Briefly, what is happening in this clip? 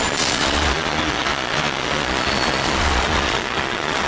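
Busy city street ambience: steady road traffic noise with the voices of passers-by.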